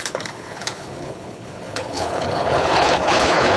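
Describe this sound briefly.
Protective plastic film being peeled off a glass 3D-printer bed. A few sharp crackles come first.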